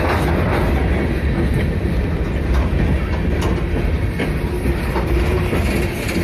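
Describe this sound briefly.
Freight train hopper cars rolling past close by: steel wheels running on the rails in a steady low noise.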